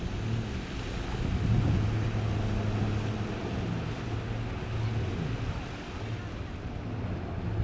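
Jet ski engine running on the water, a steady low drone that shifts a little in pitch as the craft turns, over a hiss of wind and small waves.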